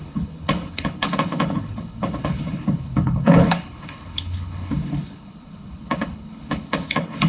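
Handheld wire crimper working blue insulated connectors onto 14-gauge wire: scattered clicks, snaps and rustles of tool and wire handling, with one louder knock about three seconds in.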